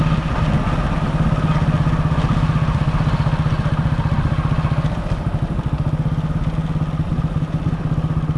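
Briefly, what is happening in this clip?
Motorcycle engine running steadily at cruising speed, heard from on the bike while riding.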